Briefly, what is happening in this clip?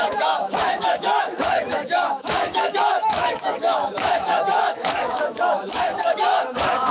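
A large crowd of male Shia mourners calling out together during matam, with many sharp slaps of hands striking chests throughout.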